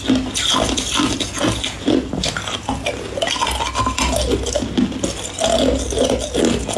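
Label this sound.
ice chewing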